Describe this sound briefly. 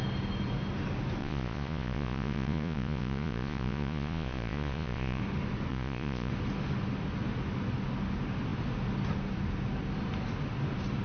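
New York City subway train running through a tunnel, heard from inside the car: a steady low rumble and motor hum.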